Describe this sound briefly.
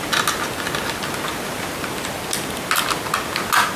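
Small screwdriver turning screws into a netbook's plastic bottom cover: scattered light clicks and short scratchy turning sounds, with a few sharper clicks of screws and plastic being handled.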